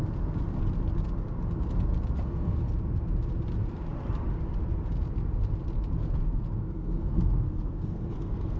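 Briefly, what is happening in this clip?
Steady low rumble of a car on the move, engine and road noise with a faint hum.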